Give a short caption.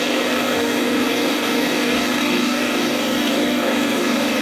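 Vutek grand-format UV-curable printer running: a steady mechanical drone with a low hum and a few constant tones, unchanging in level.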